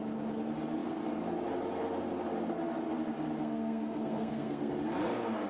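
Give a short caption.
Class 10 off-road race car's engine running at a steady idle.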